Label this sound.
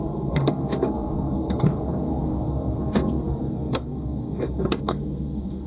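phone mount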